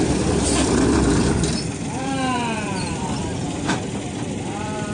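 Truck engine running under load as the truck wades through deep muddy floodwater, dropping off about two seconds in. After that come two short, pitched calls that rise and fall, from a voice or an animal.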